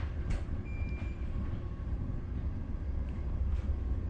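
Eurostar high-speed train running at speed, a steady low rumble heard from inside the carriage.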